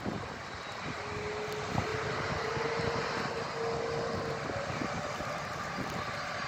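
Jet engines of a taxiing Airbus A330-300 airliner, heard as a steady rushing noise with a whine that holds for a few seconds and then fades. Wind buffets the microphone.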